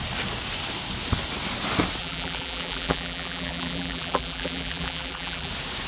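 Whiting and salmon fillets frying in oil on a propane flat-top griddle: a steady sizzling hiss with a few sharp pops scattered through it.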